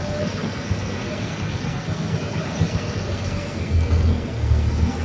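A river ferry's engine running steadily with a low hum while the boat is under way, over the rush of water and wind. The engine gets louder about three and a half seconds in.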